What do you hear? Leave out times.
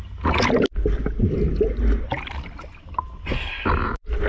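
Muffled rushing and gurgling of water around a diver's submerged camera, with irregular louder sloshes and splashes as it moves through and breaks the surface.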